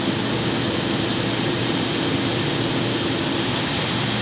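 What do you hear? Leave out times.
CNC vertical milling machine running a tapping cycle under flood coolant: a steady hiss of coolant spray over the even hum of the running machine.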